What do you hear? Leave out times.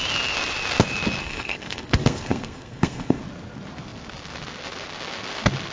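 Japanese aerial firework shells bursting overhead: more than a dozen sharp bangs at irregular intervals, some in quick pairs. Between them runs a hiss that swells and fades.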